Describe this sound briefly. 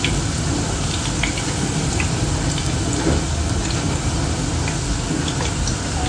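Thin raw sweet potato slices deep-frying in hot oil: a steady sizzle dotted with many small pops and crackles.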